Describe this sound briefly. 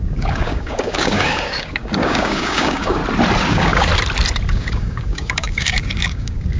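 Gusty wind rumbling on the microphone, over sloshing and splashing water.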